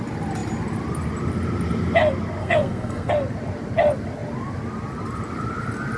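An emergency-vehicle siren wails, slowly rising and falling in pitch, over a steady low rumble. A dog barks four times in quick succession about two seconds in.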